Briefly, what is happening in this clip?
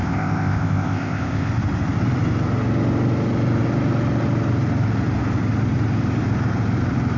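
Tractor engine and a bar of propane flame-weeding burners running together: a steady, loud roar with a low hum underneath.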